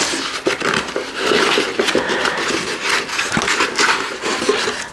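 Molded paper-pulp packing inserts scraping and rubbing against a cardboard box as they are pulled out by hand, with irregular rustling and small knocks.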